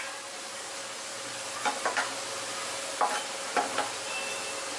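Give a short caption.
Sliced onions deep-frying in hot oil in a kadai, with a steady sizzle, while a perforated steel skimmer stirs them and clinks and scrapes against the pan. They are being fried to dark brown.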